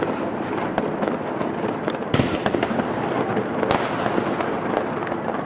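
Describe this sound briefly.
Many fireworks and firecrackers going off at once: a dense, continuous crackle of pops and bangs.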